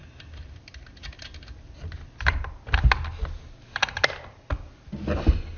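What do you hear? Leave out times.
Irregular clicks and knocks of metal parts as the chain tension on a Proyama 62cc chainsaw's bar is adjusted by hand.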